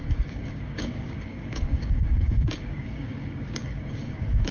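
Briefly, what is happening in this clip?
1993 Topps baseball cards being flipped off a stack one at a time and dropped onto a pile: about a dozen sharp snaps and flicks of card stock.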